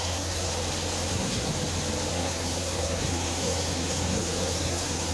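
Multicrop thresher (mini combine) running steadily while threshing soybean plants fed into its chute: a continuous loud mechanical drone with a deep, even hum and a rushing noise over it.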